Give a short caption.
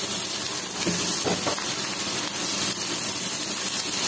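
Spiced onions, tomatoes and grated potato sizzling in hot oil in a small nonstick frying pan while being stirred with a silicone spatula; the sizzle is a steady hiss.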